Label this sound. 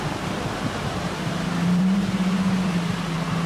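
boat engine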